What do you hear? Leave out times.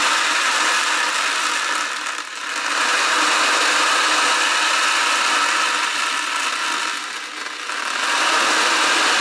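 Ocean drum tilted slowly back and forth, the small beads inside rolling across the drumhead in a soft wash like waves on a shore.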